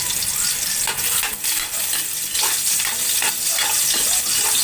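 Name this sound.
frying garlic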